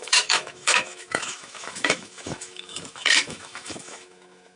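A series of sharp wooden knocks and clatters, with quieter ticks between: heavy wood offcut blocks, used as clamping weights, being lifted off the sled base and set down on the saw table.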